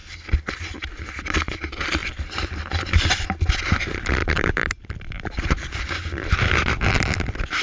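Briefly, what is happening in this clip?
Handling noise on the camera's microphone: close rubbing and scraping with knocks and a heavy low rumble, as skin or clothing brushes against the camera. A short burst comes first.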